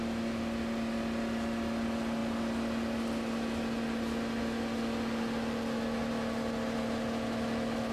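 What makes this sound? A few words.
engine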